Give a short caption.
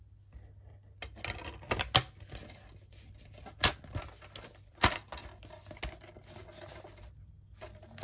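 A plastic multi-disc DVD case and its discs being handled.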